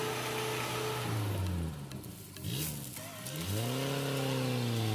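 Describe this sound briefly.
Off-road 4x4 vehicle's engine running at a steady pitch, with a low rumble underneath.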